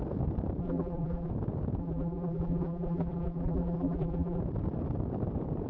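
Steady, heavy wind rushing over the microphone of a recumbent bicycle descending at about 35 mph.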